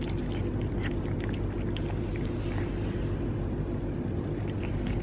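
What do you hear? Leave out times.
A cat chewing and licking wet fish food: a run of small, irregular wet clicks. Under it runs a steady low hum.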